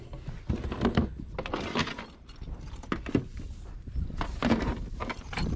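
Irregular clattering and knocking as a freshly landed largemouth bass and fishing gear are handled, over a constant low rumble.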